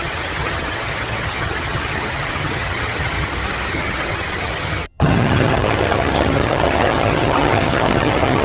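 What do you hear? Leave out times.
Steady rushing of flowing floodwater.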